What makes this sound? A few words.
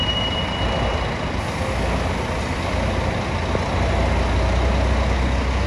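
bus engine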